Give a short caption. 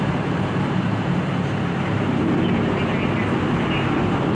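Steady low rumble of idling engines and street traffic, with indistinct voices talking under it and a few faint clicks.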